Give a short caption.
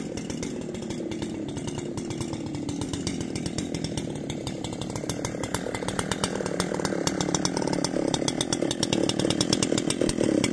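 Makita EA7900 79 cc two-stroke chainsaw running.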